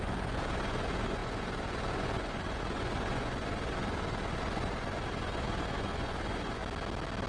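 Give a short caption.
Tour helicopter in steady cruise flight heard from inside the cabin: a loud, even rush of engine, rotor and transmission noise, with faint steady whining tones over it.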